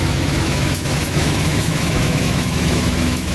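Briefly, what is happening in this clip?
Engine of a KAI CC203 (General Electric) diesel-electric locomotive running steadily close by: a loud, low hum with a few sharp clicks over it.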